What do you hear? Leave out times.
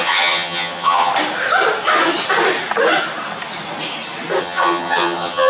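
Baby monkey whimpering and squeaking in short calls, among sharp clicks and knocks of a formula tin and plastic baby bottles being handled.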